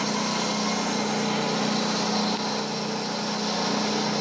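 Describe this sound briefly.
Freshly rebuilt General 130 thickness planer, its motor and cutterhead running free with no board, at its first start after the rebuild.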